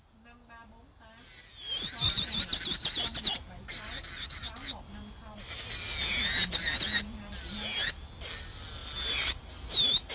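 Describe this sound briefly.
Electric nail drill with a sanding band bit grinding an acrylic nail, a high squealing whine that dips and rises in pitch as the bit is pressed on the nail. It runs in bursts.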